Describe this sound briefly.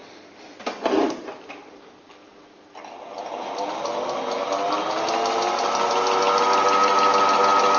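Scattered clicks and knocks of plugging in and handling.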